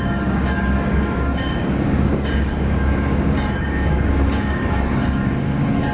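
A train passing close by: steady locomotive rumble and rail noise, with ringing tones that come and go about once a second.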